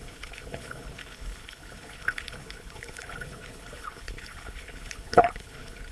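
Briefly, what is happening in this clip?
Underwater ambience.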